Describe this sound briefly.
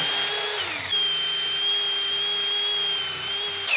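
Cordless DeWalt drill spinning a wire cup brush against the outside of a cast brake caliper held in a vise, a steady motor whine.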